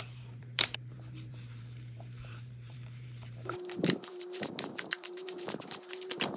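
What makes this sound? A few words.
plastic spoon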